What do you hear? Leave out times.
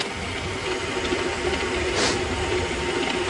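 Mini lathe running steadily while a twist drill in the tailstock chuck is fed into the spinning workpiece.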